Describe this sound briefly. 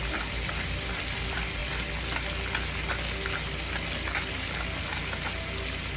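Shrimp and chopped garlic frying in oil in a pan.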